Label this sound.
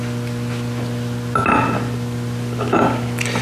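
metal parts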